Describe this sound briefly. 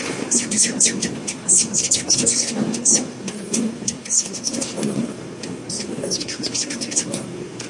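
Hummingbirds chattering at a feeder.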